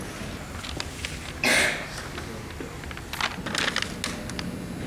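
Paper and pen being handled on a wooden table: a short rustle of paper about one and a half seconds in, then a quick run of light clicks and taps.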